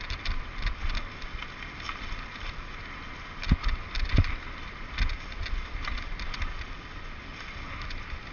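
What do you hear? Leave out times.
Bicycle ridden along a leaf-covered dirt trail: an uneven rumble of tyres and bumps through the mount, with a steady hiss and a couple of sharp rattles or knocks.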